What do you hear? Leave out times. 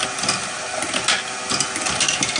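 A Lego Technic motor-driven ball module runs with a steady whir of plastic gears.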